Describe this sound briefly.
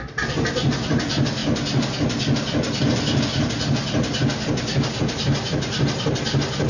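1958 Brons two-cylinder slow-running diesel engine running steadily.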